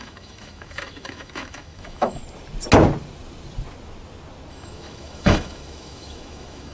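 A car hood slammed shut, then a car trunk lid slammed about two and a half seconds later. The first slam is the louder, and lighter clicks and knocks come before it.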